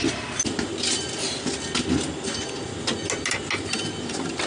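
Light metallic clicks and clinks of a wrench on the brass union nut of the hydragas hose at the sphere, scattered through, with three sharp clicks close together about three and a half seconds in.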